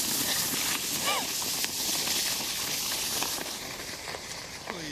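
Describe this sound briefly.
A sled sliding down a snowy slope.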